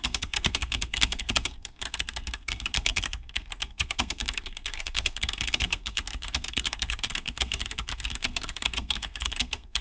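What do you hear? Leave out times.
Steady typing on a Wyse WY-50 terminal keyboard fitted with Kailh BOX Navy clicky switches (click-bar design): a dense, rapid stream of crisp key clicks and keystrokes.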